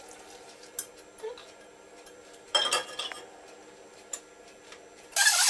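A few light clinks of dishes and utensils on the counter, then, about five seconds in, an electric hand blender with a whisk attachment switches on and runs steadily, whisking egg-and-milk batter in an enamel bowl. The motor is by far the loudest sound.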